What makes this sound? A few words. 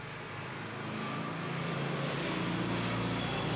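spanner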